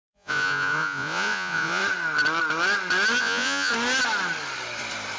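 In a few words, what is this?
snowmobile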